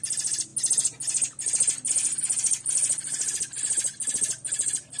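Thrush nestlings (sabiás) begging for food: a continuous run of high, rapid, buzzy calls repeating about two times a second.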